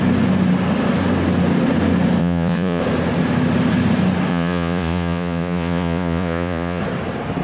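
CrossCountry Class 220/221 Voyager diesel multiple unit running past and away, its underfloor diesel engines droning with a thin high whine above. The sound fades steadily as the train draws off, and the whine stops about seven seconds in.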